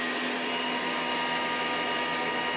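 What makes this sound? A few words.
machinery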